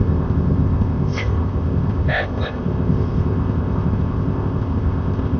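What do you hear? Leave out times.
Steady low hum of a car heard from inside the cabin, with a few brief clicks along the way.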